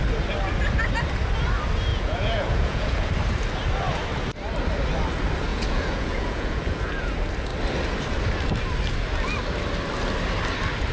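Wind buffeting the microphone with a heavy, steady low rumble, over faint distant voices.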